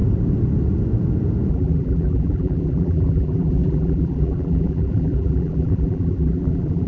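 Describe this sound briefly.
Airbus A330-300's Rolls-Royce Trent 772 engines at takeoff thrust, heard inside the cabin: a loud, steady, deep rumble of engines and airflow as the jet lifts off the runway and climbs out.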